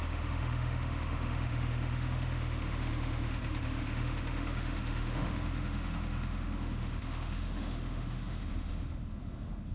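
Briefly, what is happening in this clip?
Garbrick Merry Mixer scrambler ride starting up and spinning: its drive machinery starts abruptly and runs with a steady low hum, under a rushing noise and occasional knocks from the moving ride.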